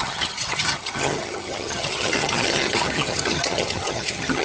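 Wind buffeting the microphone over choppy sea, with water sloshing against a small outrigger boat's hull; an uneven, gusting noise with no engine tone.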